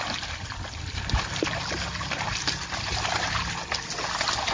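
A pair of bullocks pulling a wooden plough through a flooded, muddy rice seedbed: soft splashing and sloshing of water and mud from hooves and plough as the field is puddled for sowing, with scattered small clicks and a brief sharper one about one and a half seconds in.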